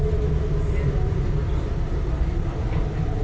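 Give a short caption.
Korean-built MTR East Rail Line R-Train electric multiple unit heard from inside the carriage as it slows into a platform.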